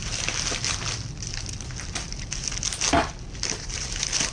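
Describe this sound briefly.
Plastic packaging crinkling and rustling as a parcel is unwrapped by hand. The parcel is a black plastic mailer bag with bubble wrap inside. Many small crackles run through it, with a few sharper snaps.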